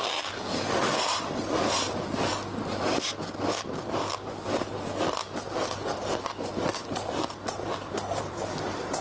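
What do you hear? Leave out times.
Close-miked crunching of freezer frost: many sharp crackles and scrapes as packed frost is handled and bitten.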